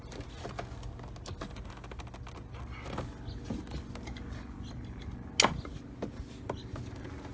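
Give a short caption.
A Jaguar XJ door trim panel being lifted and worked off the door against a stiff retaining clip: scattered clicks, creaks and knocks of plastic clips and the flexing panel.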